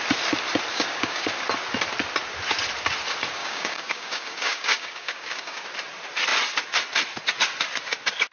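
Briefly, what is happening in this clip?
Many sharp knocks and taps in quick, uneven succession over a steady hiss.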